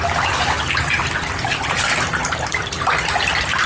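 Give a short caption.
A crowd of farmed fish splashing and slapping at the water surface as they feed on floating pellets, in an irregular churn with a few sharp louder slaps.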